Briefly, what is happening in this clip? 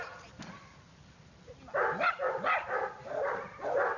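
Dogs barking.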